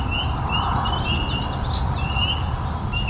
Lower Alloways Creek, NJ, USA - salem river
Dusk recording along closed section of road by a noisy, condemned bridge. Reedy, tidal wetlands.The bridge pops while birds and frogs sing.
21 April 2017